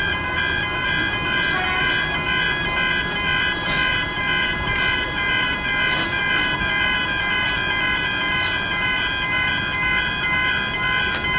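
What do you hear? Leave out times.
Level crossing warning bells ringing steadily in a repeating pattern while the boom gates are down.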